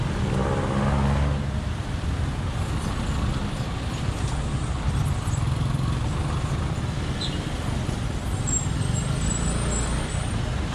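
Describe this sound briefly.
Motorcycle engine running at low speed in slow city traffic, mixed with road noise and the engines of the surrounding cars, vans and motorbikes.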